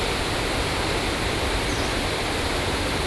燦光寮遺跡, 雙溪區新北市 - Ancient ruins
In the mountains, Stream sound, Ancient ruins, the ancient trail
Sonu PCM D100 XY
New Taipei City, Taiwan, 5 November 2018